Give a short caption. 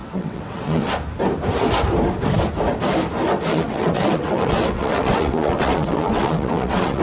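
Cheese-grater body file rasping half-set body filler on a truck's steel hood, quick back-and-forth scraping strokes that shave the filler level.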